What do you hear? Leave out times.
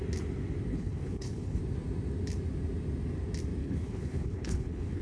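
Jet airliner in flight, heard from inside the cabin: a steady low rumble of engines and rushing air.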